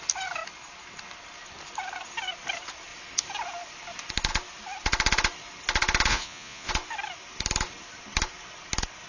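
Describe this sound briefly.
Hand tools cutting the throat of a small wooden hand plane body.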